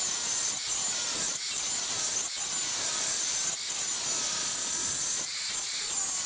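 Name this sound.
circular saw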